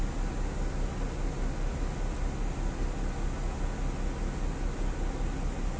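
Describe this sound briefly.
Alexander Dennis Dart single-deck bus's rear-mounted diesel engine running steadily, heard from inside the rear of the passenger cabin as a low drone that holds its pitch.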